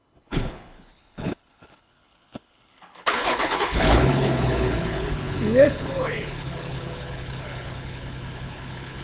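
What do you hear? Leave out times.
BMW M140i's B58 turbocharged straight-six starting for the first time after a turbo upgrade and a new base map.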